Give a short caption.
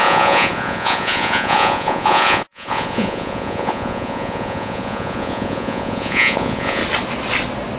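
Scraping and rubbing of cement mortar being worked with a hand tool, in two spells.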